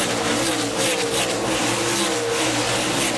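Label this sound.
race car engines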